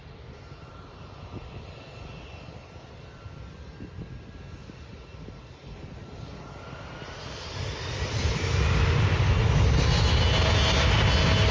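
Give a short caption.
Turbofan engines of an Embraer E-Jet regional airliner.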